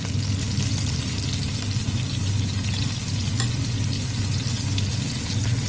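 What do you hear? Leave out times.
Battered apple slices sizzling and crackling steadily as they shallow-fry in hot oil in a nonstick pan, with a fork and spatula now and then scraping and turning them. A steady low hum runs underneath.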